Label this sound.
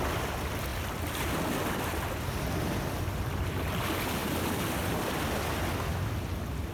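lake waves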